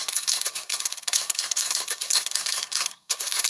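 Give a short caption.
Keys being typed.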